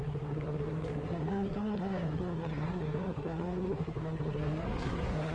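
Motorcycle engine running at a steady cruising speed while riding, its pitch holding nearly level, heard under heavy wind noise on the microphone.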